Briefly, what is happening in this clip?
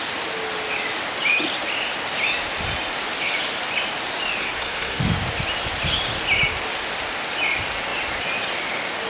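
Forest ambience: many short bird chirps throughout, over a steady high buzz.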